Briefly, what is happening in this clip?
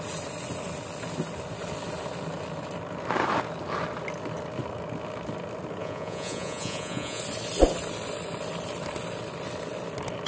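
Aerosol chain lube hissing onto a motorcycle's rear drive chain in two long sprays.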